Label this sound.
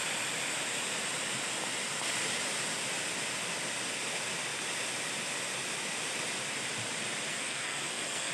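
waterfall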